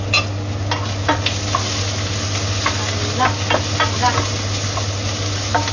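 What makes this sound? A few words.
frying onions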